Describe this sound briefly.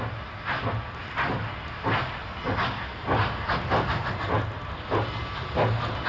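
Illinois Central 4-8-2 Mountain-type steam locomotive working steam as it pulls out of the yard.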